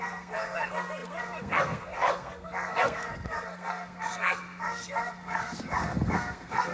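Dog barking in rapid, high-pitched yips, several a second, repeatedly.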